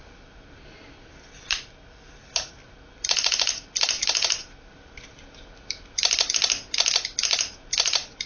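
Relay board on a DIY toy gun clicking as it fires: two single clicks, then several short bursts of rapid clicking like automatic fire, until the magazine counter runs empty.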